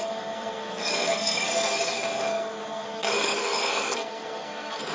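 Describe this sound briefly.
Bandsaw cutting a series of cross-cuts into a wooden block. Its motor hum runs steadily while the rasping cut noise starts and stops with each pass of the wood through the blade.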